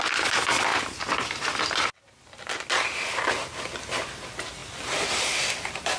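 Sheet of paper rustling and crinkling as it is handled and curled. The sound cuts out suddenly about two seconds in, then softer rustling goes on.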